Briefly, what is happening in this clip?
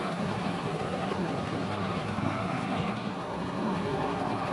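Diesel engine of a lift concrete mixer running steadily as the drum turns.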